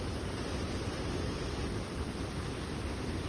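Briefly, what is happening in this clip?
Stream water pouring over a low concrete weir and rushing down a concrete channel: a loud, steady rush of water, the stream running full after rain.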